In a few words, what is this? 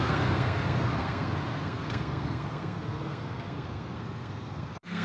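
motorcycle traffic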